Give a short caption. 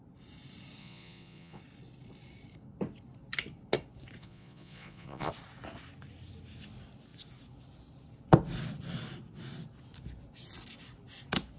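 A snap-off-blade utility knife scoring and slicing pattern paper along a ruler, in several short scraping strokes, with sharp knocks and clicks as the ruler and knife are set down and handled.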